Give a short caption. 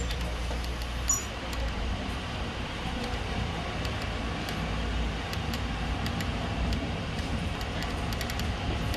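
City bus driving, heard from inside the passenger cabin.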